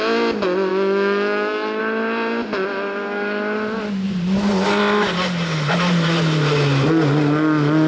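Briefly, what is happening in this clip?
Rally car engines at full throttle on a stage, a Renault Clio rally car and later a Peugeot 207 S2000: each revs up hard through the gears with sharp breaks at every shift as the cars pass one after another.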